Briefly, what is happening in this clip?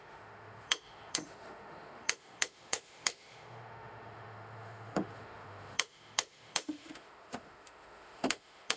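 Claw hammer striking a short steel pry bar to drive it under a deck stair tread: about twenty sharp, ringing metallic clinks in irregular runs with pauses between them.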